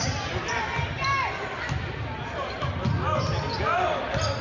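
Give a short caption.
Basketball being dribbled on a hardwood gym floor, a series of short bounces that echo in the hall, over the chatter of a crowd in the bleachers.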